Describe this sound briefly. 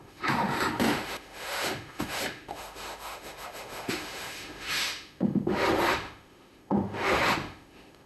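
Hand plane taking shavings off a block of spalted beech.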